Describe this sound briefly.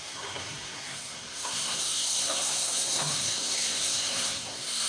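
Heat-sealing machine for food trays running.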